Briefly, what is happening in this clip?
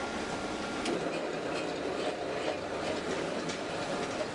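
V-KOC wire stripping machine with its 2.2 kW electric motor running steadily, a continuous mechanical clatter with a few small clicks, while cable passes through its cutting blade and squeezing rollers.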